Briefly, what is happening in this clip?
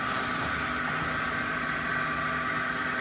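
Hydraulic vacuum cream mixer running: a steady mechanical hum made up of several constant tones.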